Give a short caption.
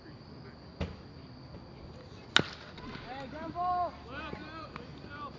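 Ambient sound of a baseball game: scattered voices and shouts from players and spectators.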